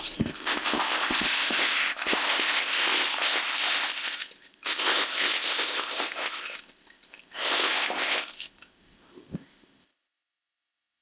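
Crinkling and rustling in three stretches with scattered sharp clicks, falling silent shortly before the end.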